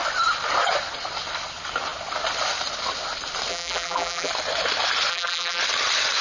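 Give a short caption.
Splashing and sloshing water as African wild dogs chase an impala through a shallow waterhole.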